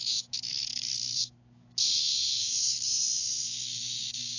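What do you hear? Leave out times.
17-year periodical cicada (Magicicada septendecim) giving its distress buzz when touched: a loud, high, raspy buzz that starts and stops abruptly in about a dozen bursts.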